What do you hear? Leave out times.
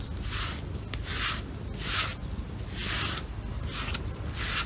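Wire-pin grooming brush being drawn through a short-haired cat's coat, pulling out loose undercoat.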